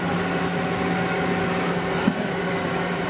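Daewoo Puma 160 GT CNC lathe spindle running at speed with its collet chuck: a steady machine whine of several held tones over a hiss. One brief knock a little past halfway.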